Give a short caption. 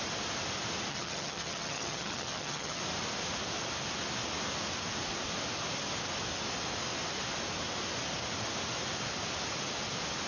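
Waterfall: whitewater cascading over boulders into a pool, a loud, steady rush with no let-up.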